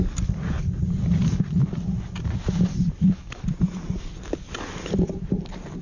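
Footsteps and trekking-pole taps on a packed, icy snow trail, mixed with dense low rumbling and rustling from clothing rubbing against a body-worn camera, with many irregular knocks.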